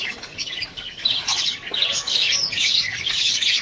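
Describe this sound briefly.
Budgerigars chattering: many quick, overlapping chirps without a break.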